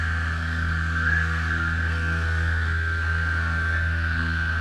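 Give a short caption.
Small boat's outboard motor running at a steady speed under way, a constant even hum.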